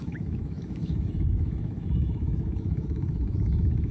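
Wind buffeting the microphone: a steady low rumble with no clear high sounds over it.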